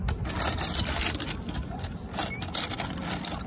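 Seashells, mostly scallop shells with conchs and coral, clattering and clinking against each other in a plastic bucket as a hand stirs through them, in two short bouts of sharp clicks.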